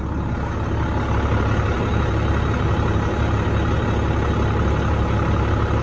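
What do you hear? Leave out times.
The diesel engine of a 2001 International conventional school bus running steadily.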